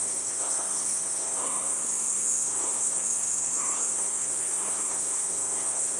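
Steady high-pitched insect chorus, even and unbroken.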